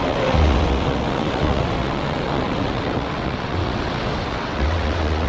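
Sea surf washing onto the shore in a steady rush, with some wind.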